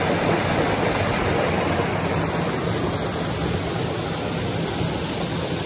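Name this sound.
waterfall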